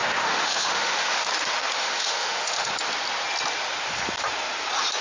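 Scattered light clicks and taps of a hand tool against the outboard motor's midsection housing, irregular and a second or so apart, over a faint hiss.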